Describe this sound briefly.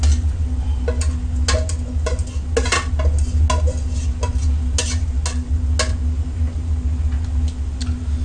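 Irregular clinks and knocks of metal cookware and a utensil, with stirring sounds, over a steady low hum.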